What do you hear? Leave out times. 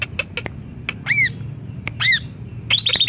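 Greater green leafbird (cucak ijo) singing: a fast, continuous run of sharp, high whistled notes, sweeps and clicks.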